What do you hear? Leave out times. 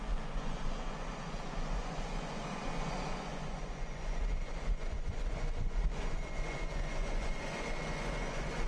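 John Deere 8370R tractor's engine running steadily under load while pulling a Claydon Hybrid 6 m seed drill through the soil. The sound shifts abruptly a few times.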